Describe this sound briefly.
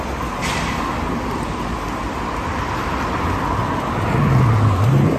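Street traffic: a steady hiss of cars passing on wet roads.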